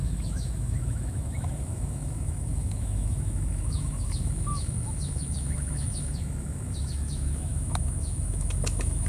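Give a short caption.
Outdoor natural ambience.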